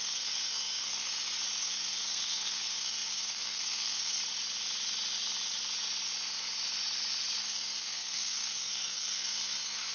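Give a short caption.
3/8 inch wet sandblaster on a 9-horsepower pressure washer blasting sand-laden water at high pressure against a rusty cast-iron brake drum: a loud, steady hiss of spray.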